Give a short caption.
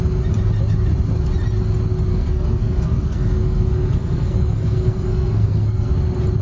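Loud, steady cabin noise of an Airbus A330-300 on its landing roll: jet engine and rushing air, with a strong low hum and a steady mid-pitched tone.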